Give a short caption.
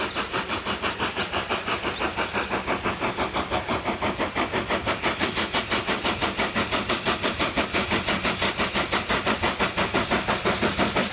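LNER Q6 0-8-0 steam locomotive working hard up a steep 1 in 49 gradient: a steady, even rhythm of exhaust beats with hiss, growing louder as it approaches and passes close by.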